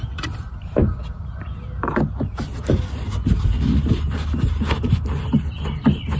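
Scattered light clicks and scrapes of a screwdriver and fingers working a screw out of plastic car door trim, over a steady low rumble.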